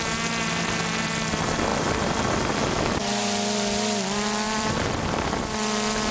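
Quadcopter drone's motors and propellers buzzing steadily, a faint hum whose pitch shifts a little about three to four seconds in.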